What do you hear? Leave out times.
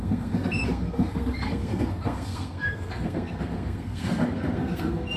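Steady running rumble of a JR West 287 series limited-express electric train, heard from on board while moving. Faint clicks of the wheels over rail joints come through now and then.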